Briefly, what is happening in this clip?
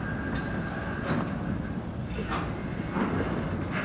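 Freight wagons (flat cars and a tank car) rolling past at shunting speed, their wheels clattering and knocking over the rail joints.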